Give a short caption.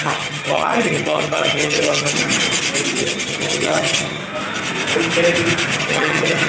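Sandpaper rubbed by hand back and forth over a motorcycle headlight lens, a steady scratchy rasp as the scratches are sanded out.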